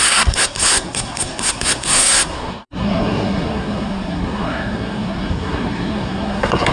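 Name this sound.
rattle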